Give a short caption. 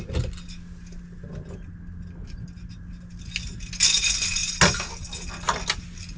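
Clinks, rattles and knocks of fishing gear as a freshly landed catfish is unhooked and handled on a boat, over the steady low hum of the boat's motor pushing it at trolling speed.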